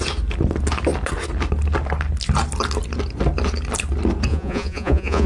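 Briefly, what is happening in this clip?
Crispy fried chicken crunching as it is bitten and chewed close to the microphone: many quick crackling crunches.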